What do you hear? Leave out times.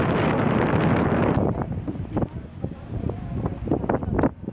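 Strong wind buffeting the camera microphone as a loud, steady rush.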